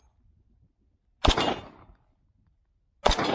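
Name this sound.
gunshot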